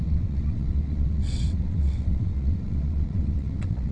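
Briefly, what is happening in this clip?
Airbus A320-232 cabin noise on descent for landing: the steady, deep rumble of its IAE V2500 turbofans and the airflow over the airframe, heard inside the cabin beside the wing, with two brief clicks.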